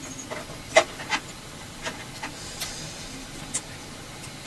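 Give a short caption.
Light rubbing and a scatter of small clicks from wires and plastic pin connectors being handled and fitted onto a 3D printer's main board.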